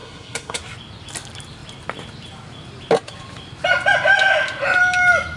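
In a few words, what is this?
rooster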